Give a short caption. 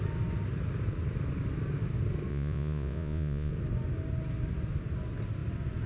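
Steady low rumble of a diesel-hauled fuel tank train rolling slowly along the station tracks.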